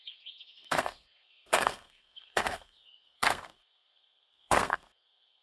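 Small birds chirping throughout, with five footsteps crunching on gravel about a second apart as the loudest sounds. The birdsong carries on alone after the last step.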